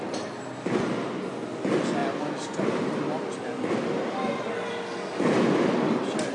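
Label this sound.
fireworks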